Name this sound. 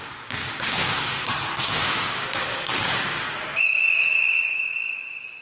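ball bounce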